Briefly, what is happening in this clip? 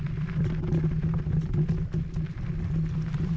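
Mountain bike rolling fast over a dirt trail: a steady low rumble of knobby tyres on dirt and air rushing past the camera, with frequent small ticks and rattles from the bike and trail grit.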